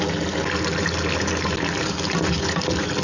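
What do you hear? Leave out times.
Coconut milk simmering and bubbling in a metal pan on a stovetop.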